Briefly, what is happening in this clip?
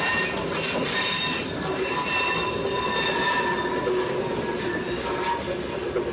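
Steam-hauled passenger train passing close by.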